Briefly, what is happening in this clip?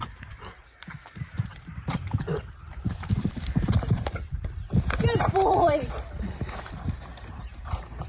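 Stallion's hoofbeats on an arena surface, a rhythm of low thuds as he canters.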